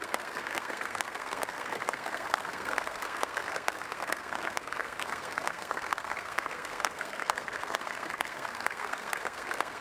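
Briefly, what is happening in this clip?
A large stadium crowd applauding steadily: dense, unbroken clapping that keeps an even level throughout.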